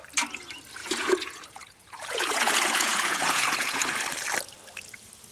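Water sloshing and splashing as a stainless steel pot is dipped into open water. About two seconds in, a steady pour of water out of the pot splashes into the water below for about two and a half seconds, then stops.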